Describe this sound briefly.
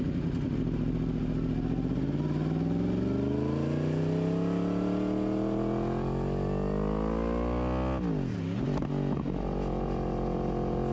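Superbike engine running steadily at low revs.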